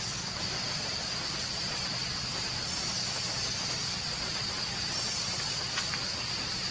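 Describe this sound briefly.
Steady high-pitched drone of forest insects, with a few faint clicks here and there.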